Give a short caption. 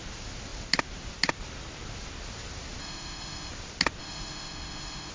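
Computer mouse clicking.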